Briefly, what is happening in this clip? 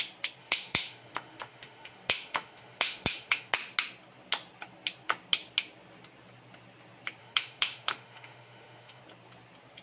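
Kitchen knife chopping raw chicken on a plastic cutting board.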